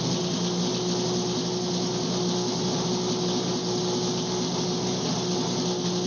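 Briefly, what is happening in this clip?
Turismo Carretera Dodge race car engine running loudly on a chassis dyno.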